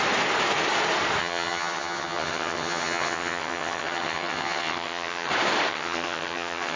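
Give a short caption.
Ocean surf: waves washing in and drawing back.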